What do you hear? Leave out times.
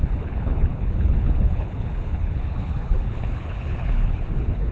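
Wind buffeting the microphone in uneven gusts over choppy open water, with a steady wash of waves.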